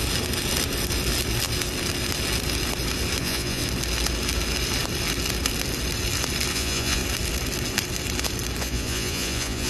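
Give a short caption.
Shielded metal arc (stick) welding with a 7018 electrode: the arc burns without a break, with a steady crackling sizzle, as a cover pass is run along a horizontal groove weld.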